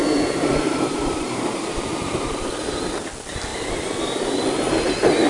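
Electric RC truck running, likely a Traxxas Summit: a loud, steady motor and gear whine over rattling noise on the small camera's microphone, the whine drifting slightly higher about halfway through.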